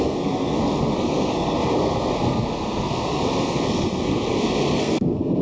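Surf washing onto a sandy beach, a steady rush with wind noise on the microphone. It changes abruptly a little before the end to a duller wind rush.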